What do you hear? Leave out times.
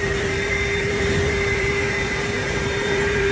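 ECHO DPB-5800T battery-powered backpack blower running steadily, its fan giving a strong rush of air with a steady whine.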